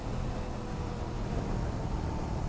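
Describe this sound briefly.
Triumph Scrambler 400X's single-cylinder engine running at riding speed, its note sinking slowly, under a dense low rush of wind noise.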